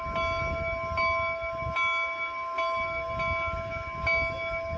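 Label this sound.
locomotive bell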